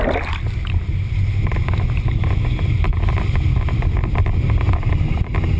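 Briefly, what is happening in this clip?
Off-road 4x4's engine running steadily as the vehicle drives up a wooded dirt trail, its pitch wavering slightly with the throttle.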